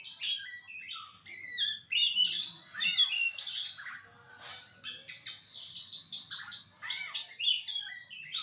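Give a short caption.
Oriental magpie-robin (kacer) singing without a break: varied whistled phrases and quick trills follow one another closely.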